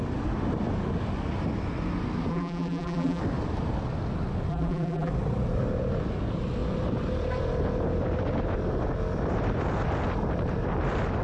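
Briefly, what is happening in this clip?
Wind rushing over an action-camera microphone on a moving Vespa S125 scooter, with the scooter's engine and road traffic running underneath.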